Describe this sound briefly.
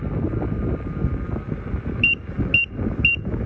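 Veteran Sherman electric unicycle ridden at speed: heavy wind rumble on the microphone with tyre noise, and a faint steady motor whine.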